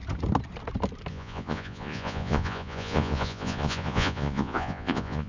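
Freshly caught mackerel flapping, their tails drumming against a plastic bucket and the floor of an inflatable boat as they are unhooked: a fast, irregular patter of sharp knocks. It cuts off abruptly near the end.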